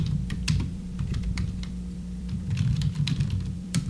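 Computer keyboard typing: irregular runs of key clicks with a short pause about halfway through, over a low steady hum.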